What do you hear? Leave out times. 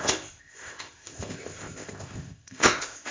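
Cardboard shipping box being opened by hand: flaps scraping and plastic air-pillow packing rustling.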